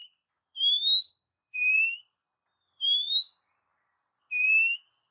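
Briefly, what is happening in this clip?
Oriental magpie-robin (kacer) singing. It opens with a burst of rapid, varied chattering notes.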